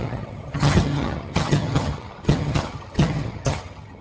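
Gunfire from a staged Old West shootout, with the reenactors' guns firing blanks: about six loud, echoing shots at uneven intervals, two of them close together.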